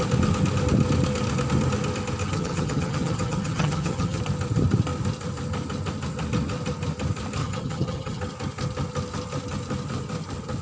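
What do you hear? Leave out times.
Kubota ZT140 single-cylinder diesel engine on a two-wheel walking tractor, running steadily under way with a rapid, even knocking beat.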